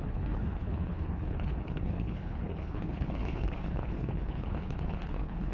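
Falcon 9 first stage's nine Merlin engines firing during ascent: a steady deep rumble with faint crackling ticks over it.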